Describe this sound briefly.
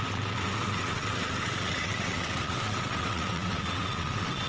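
Steady motorbike engine and road noise in dense traffic, with the rumble of surrounding cars and motorcycles.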